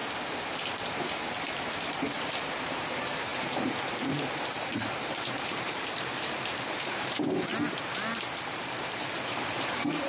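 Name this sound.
rain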